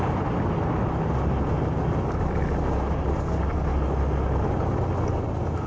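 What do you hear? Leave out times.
Motorcycle riding at a steady speed: wind rushing over the microphone over a low, steady engine and road rumble.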